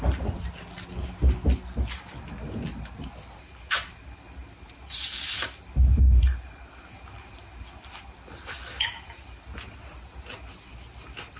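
Chewing and crunching of a salad with walnuts, carrots and broccoli: irregular crisp crunches and soft low thumps. Around five and a half seconds in there is a short hiss, then a loud low thump. A steady high trill runs in the background.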